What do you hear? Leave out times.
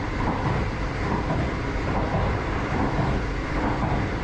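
Green Line express CRRC passenger coaches running at speed: a steady rumble of wheels on rail with a regular clickety-clack beat.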